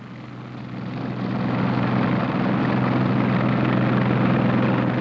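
A steady engine drone fades in over about two seconds and then holds: a low hum with a rushing noise above it.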